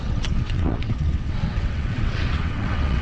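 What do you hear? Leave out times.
Wind buffeting the microphone of a roller skier speeding along at 30 to 40 km/h, a loud steady rumble. Under it the rolling hiss of polyurethane roller-ski wheels on asphalt, with a few sharp clicks.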